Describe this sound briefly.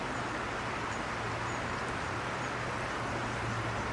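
Outdoor ambience.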